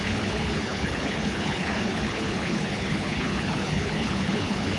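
SUM Premium Nerio 1085 corner whirlpool bath running its hydromassage jets: steady churning and bubbling of water over a low pump hum.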